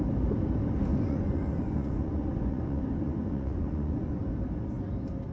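A steady, loud low rumble of vehicle noise with a faint steady hum over it, easing off slowly toward the end.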